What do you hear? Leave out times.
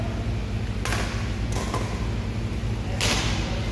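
Badminton rally.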